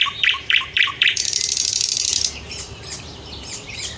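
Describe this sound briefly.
Common nightingale singing.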